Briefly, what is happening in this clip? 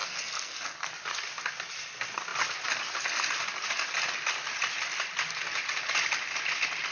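Motorised toy trains running on plastic track.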